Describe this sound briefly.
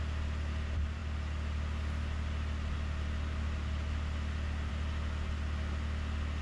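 2021 Ford F-150 PowerBoost's 3.5-litre twin-turbo V6 idling steadily on a remote cold start at about −21 °C, still warming up with the hybrid system keeping the engine running. Scattered knocks and scrapes from a snow brush clearing the truck.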